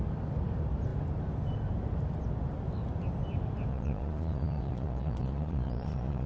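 Outdoor waterfront ambience: a steady low rumble with short, high bird chirps scattered through it.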